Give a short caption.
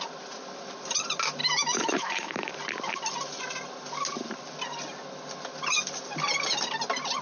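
A small dog whining and yelping in short, high-pitched wavering squeals, on and off, among knocks and rustles of things being handled.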